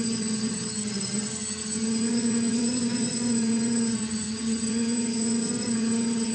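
Electric motors and propellers of a TBS Discovery Pro quadcopter humming steadily, heard from its onboard camera, with small rises and dips in pitch as the throttle is adjusted. A constant high whine runs under the hum.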